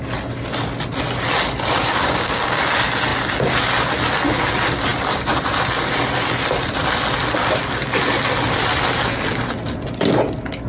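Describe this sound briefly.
Tissue paper rustling and crinkling as hands press and fold it around soap bars in a gift box.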